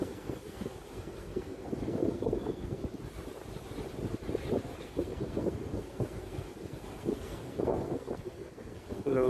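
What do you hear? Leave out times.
Wind buffeting the microphone on the open deck of a passenger ship under way, in irregular gusts.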